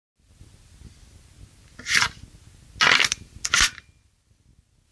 Pistol reload
Removing and replacing a mag of my airsoft pistol.